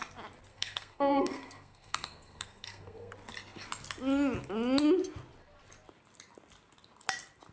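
Metal spoon clicking and scraping against a bowl while porridge is eaten, in quick irregular strokes. A short wavering vocal sound comes about half a second in and a longer one around three and a half to four and a half seconds in.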